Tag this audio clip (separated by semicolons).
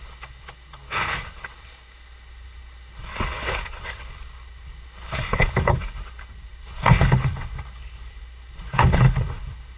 field-recording; impact; pallet; wood